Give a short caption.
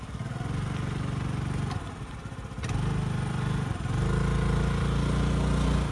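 Hero Maestro scooter's engine revving hard as it tries to get through mud, loud and rough with many sharp crackles.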